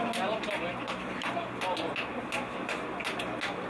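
Hand clapping from a few people in a steady rhythm, about three claps a second, with faint voices underneath.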